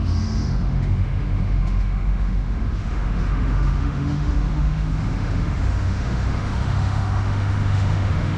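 Road traffic: car engines running with a steady low rumble.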